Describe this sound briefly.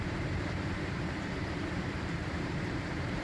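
Steady cabin noise of a Boeing 787-8 rolling down the runway after touchdown: a low rumble of the wheels and airframe mixed with the running jet engines, heard from inside the cabin.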